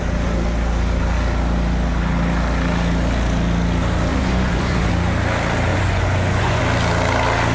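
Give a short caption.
A news helicopter's rotor and turbine engine running steadily as it flies in and comes down to hover low over the ground; the sound fills out and grows harsher in the higher range as it nears.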